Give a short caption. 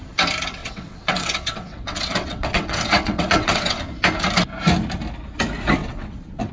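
Socket ratchet wrench clicking in runs as a nut is turned onto a bolt through an aluminium tray's mounting bracket, the bolt held with a screwdriver. Sharp metal clinks and knocks on the sheet aluminium come in between.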